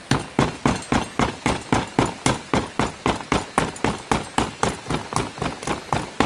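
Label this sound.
chopping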